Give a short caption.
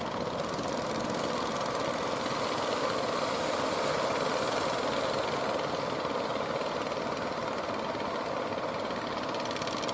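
Boat engine running steadily at an even pitch.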